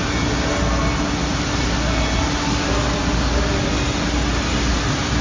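Steady machinery hum with a constant low tone and a low rumble underneath, unchanging throughout.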